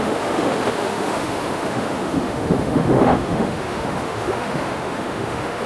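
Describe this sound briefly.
Strong wind and breaking waves at sea heard from a sailboat under way, with the wind buffeting the microphone.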